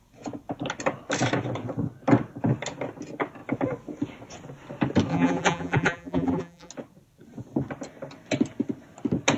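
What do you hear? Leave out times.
Irregular clicks, knocks and rustling from an upright vacuum cleaner being pushed and handled over carpet; no motor sound is heard.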